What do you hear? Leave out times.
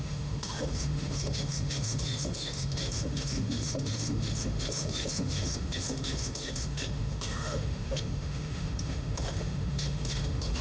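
Metal spatula scraping and clanking rapidly against a steel wok as fried rice is stir-fried and tossed, with a light sizzle underneath.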